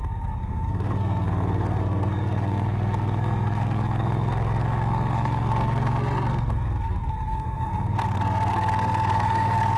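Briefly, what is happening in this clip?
Motorcycle engine running at a steady speed while riding.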